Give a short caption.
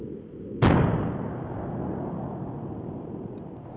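Volcanic fissure eruption breaking open: a low rumble.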